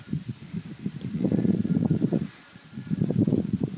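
Wind buffeting the microphone in gusts, a low rumble that swells twice and drops away briefly between.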